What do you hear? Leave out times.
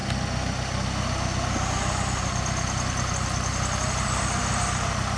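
Heavy diesel engines of a backhoe loader and loaded trucks running steadily.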